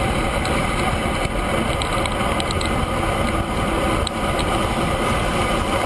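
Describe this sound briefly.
Steady rush of wind and road noise on the microphone of a camera mounted on a road bike's handlebars while riding.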